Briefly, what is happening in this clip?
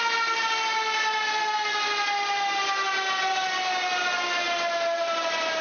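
Mitsubishi Pajero rally car running on a chassis dynamometer: a loud whine with many overtones that falls slowly and steadily in pitch.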